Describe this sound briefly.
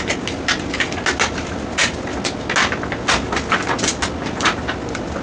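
White plastic reflector sheet of an LED TV backlight being peeled off thick double-sided tape: irregular crackling and ticking.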